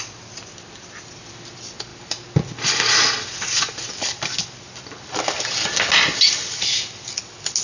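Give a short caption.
Paper rustling as sticker sheets and a spiral-bound planner are handled and moved on a table.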